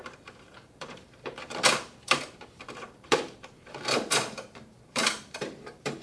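A metal-can compressor capacitor being worked loose and drawn out of its mounting strap inside a sheet-metal control box: a run of irregular clicks, knocks and short scrapes, the sharpest about two seconds in and again halfway through.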